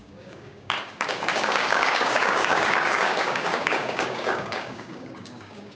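Audience applauding, starting suddenly about a second in and fading away over the last second or two.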